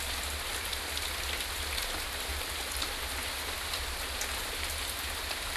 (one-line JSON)
{"title": "富陽自然生態公園, Taipei City - Rain", "date": "2015-07-04 18:10:00", "description": "in the Park, Rain, In abandoned military tunnel, Thunder", "latitude": "25.02", "longitude": "121.56", "altitude": "24", "timezone": "Asia/Taipei"}